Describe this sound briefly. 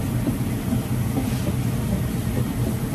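A steady low rumble with no distinct strokes or tones.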